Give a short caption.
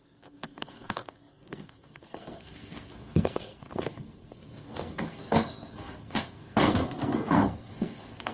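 Handling noise from a phone being moved about and gripped: scattered clicks and knocks.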